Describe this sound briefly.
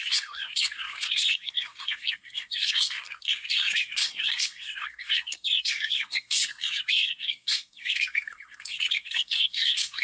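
Budgerigars chattering and warbling: a continuous stream of chirps, squeaks and sharp clicks.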